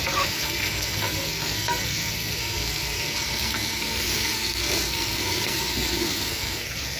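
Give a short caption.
A metal spoon stirring and scraping in an aluminium pot of red beans in tomato masala over a wood fire.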